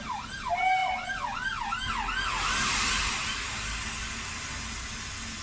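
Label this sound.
siren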